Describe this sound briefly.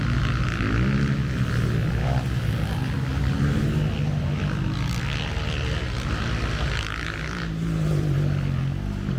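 Racing quad bike engines on a dirt track.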